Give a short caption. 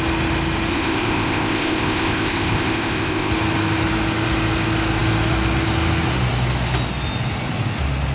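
Heavy truck's diesel engine running steadily at idle as the rig creeps along.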